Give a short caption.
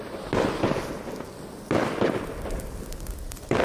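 Sharp firecracker bangs go off one after another while the fuse of a Pyro Union P1 banger (Chiarappa) sprays sparks.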